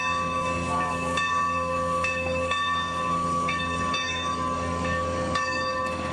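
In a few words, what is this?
locomotive bell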